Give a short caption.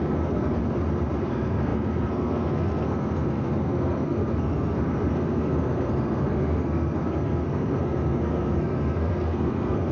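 Steady, even cabin noise inside a Bombardier CRJ900 jet airliner in flight. It comes from the plane's two rear-mounted turbofan engines and the air rushing past the fuselage.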